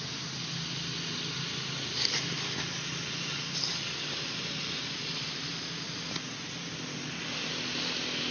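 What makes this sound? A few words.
background noise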